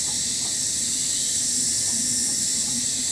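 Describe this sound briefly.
Steady high hiss of outdoor ambience among trees that swells and eases slowly.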